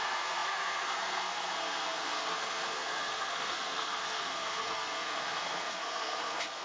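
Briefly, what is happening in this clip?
GWR 2884-class 2-8-0 steam locomotive No. 3822 passing slowly at close range.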